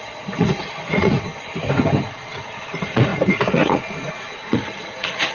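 Irregular clicks and knocks of plastic and metal parts being handled and pulled inside the base of a twin-tub washing machine, near its motor and belt pulley, with the loudest sharp knock about three seconds in.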